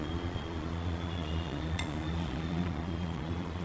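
Metal spoon stirring a coarse ground yellow-pea mixture in a ceramic bowl, with one sharp clink of spoon against bowl about two seconds in, over a steady low background rumble.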